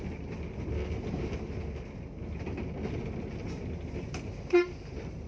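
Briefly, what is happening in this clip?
Steady rumble of a coach's engine and road noise heard from inside the moving bus.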